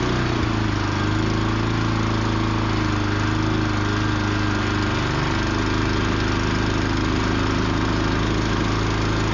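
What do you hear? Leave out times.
Bear Cat wood chipper's small gasoline engine running just after being pull-started.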